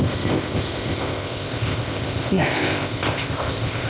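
Forest insects keep up a steady, unbroken high-pitched buzz, with a few faint soft rustles or steps now and then.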